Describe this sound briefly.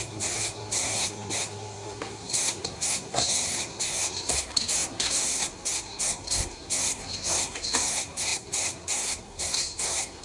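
Spray paint hissing out in many short, quick bursts, as parts are painted.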